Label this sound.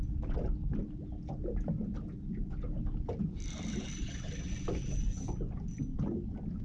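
fishing reel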